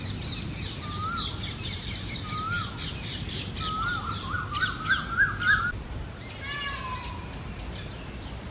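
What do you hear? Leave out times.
Common mynas calling in a chattering chorus of harsh, squabbling calls.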